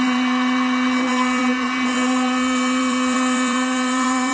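Electric heat gun running steadily, a constant hum with a rush of air, blowing hot air into the opening of a freshly rinsed steel fuel tank to dry it out.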